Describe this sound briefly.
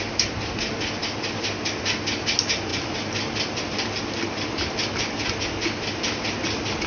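A machine running steadily with a fast, even clicking rhythm.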